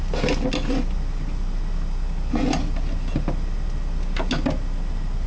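Pet minks moving about inside a cupboard, making a few short knocks and clicks against its contents, the two loudest close together a little before the end, over a steady low hum.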